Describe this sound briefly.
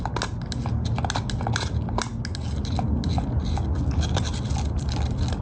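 Puppy gnawing a cooked lamb rib bone, with irregular sharp clicks and scrapes of teeth on bone. A steady low rumble runs underneath.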